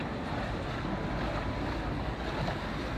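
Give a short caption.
Wind buffeting the microphone: a steady low rush of noise.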